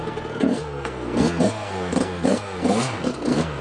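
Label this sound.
dirt bike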